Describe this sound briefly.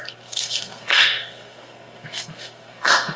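Low room tone with about half a dozen short, soft breathy rustles spread through it.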